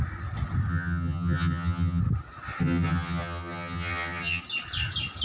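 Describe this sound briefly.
Metal tyre lever clicking and scraping against a bicycle wheel rim, with handling bumps, as the tyre bead is levered off all the way round.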